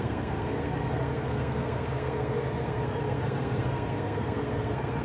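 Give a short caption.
A 35-ton overhead crane's travel drive whines steadily over a low rumble as it carries a suspended railcar.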